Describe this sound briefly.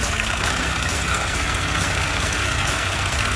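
Engine of a vintage grey Ferguson tractor running steadily at low speed while it pulls a plough through the field.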